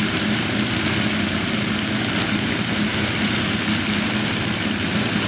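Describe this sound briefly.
The four Rolls-Royce Merlin V12 engines of an Avro Lancaster bomber running together on the ground, propellers turning, with a loud, steady, even drone.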